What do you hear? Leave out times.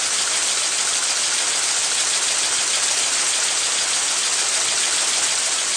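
Yuanrox high-speed can body welding machine running at production speed.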